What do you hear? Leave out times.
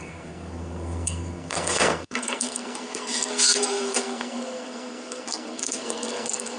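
Aluminium angle brackets and small screws clinking and tapping against a washing machine motor's casing and each other as they are handled and fitted: irregular sharp metallic clicks.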